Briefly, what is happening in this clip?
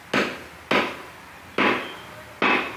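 A heavy cleaver chopping through goat meat and bone onto a wooden stump block.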